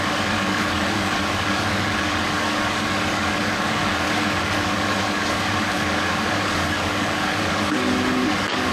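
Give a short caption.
Steady mechanical hum with a constant low drone.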